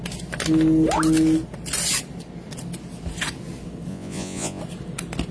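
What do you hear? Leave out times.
Trading cards in plastic toploaders being handled on a table: scattered clicks, scrapes and snips.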